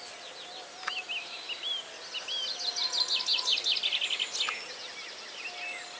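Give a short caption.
Dawn chorus of several songbirds singing, with overlapping chirps, whistles and trills throughout.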